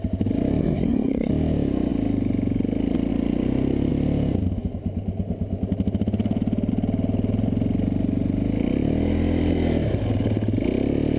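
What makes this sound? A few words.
ATV engine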